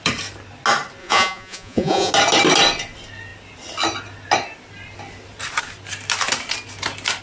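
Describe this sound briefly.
Kitchen utensils and containers handled on a worktop.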